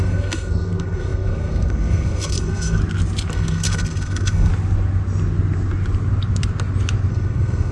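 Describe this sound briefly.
Scattered light clicks and knocks of hands handling an e-bike's folding frame hinge and the battery cable run through it, over a steady low hum.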